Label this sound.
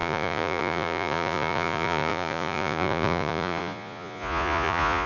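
engine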